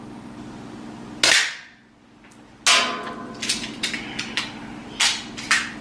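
An airsoft target pistol fires a single shot about one and a half seconds in: a sharp crack with a short echo, the loudest sound. After it come a loud clack and a run of smaller mechanical clicks and clacks as the pistol is cocked and reloaded for the next shot.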